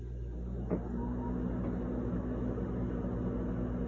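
A steady low hum with a faint hiss, and one short click about a second in.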